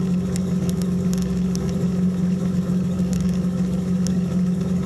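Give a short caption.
Steady drone of a small aircraft's engine in flight, a low hum that holds one pitch without change.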